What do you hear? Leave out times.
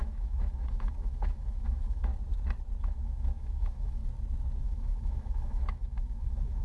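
Steady low rumble of a car's engine and tyres heard from inside the cabin while driving in city traffic, with scattered light clicks and knocks.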